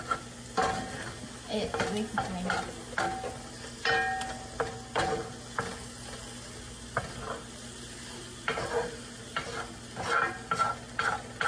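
A wooden spatula stirring scrambled eggs and sausage in a cast-iron skillet: irregular scrapes and sharp knocks against the pan, some with a short metallic ring, over a faint frying sizzle. The knocks thin out for a couple of seconds in the middle.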